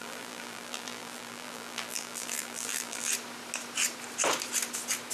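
Small embroidery scissors snipping through the yarn loops wrapped on a plastic clover pom-pom maker. A run of quick, crisp cuts starts about two seconds in, the loudest near the middle.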